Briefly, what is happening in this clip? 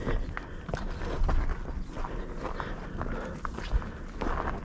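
Irregular footsteps on rocky ground, with brush scraping and rustling against clothing and gear. A few louder scuffs stand out among the steps.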